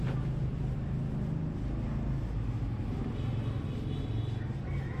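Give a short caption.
Motorbike engines idling and passing close by in a narrow street, a steady low hum.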